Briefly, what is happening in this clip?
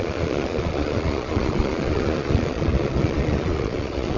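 Small Gulf waves washing against a rock jetty, with wind buffeting the microphone in a gusty low rumble.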